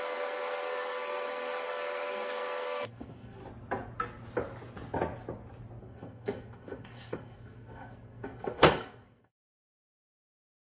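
A steady motor-like whir for about three seconds. Then comes a string of knocks and clicks as a motorcycle's dual seat is handled and pressed down onto its frame, the loudest a sharp thump about eight and a half seconds in.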